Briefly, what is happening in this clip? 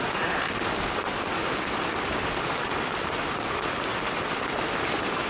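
Steady outdoor background hiss with scattered light clicks and knocks as a metal cooking pot and pieces of cooked chicken are handled.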